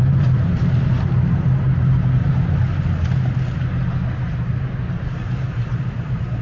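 A motor vehicle running steadily, with a low engine hum and rumble that eases off slightly over the seconds.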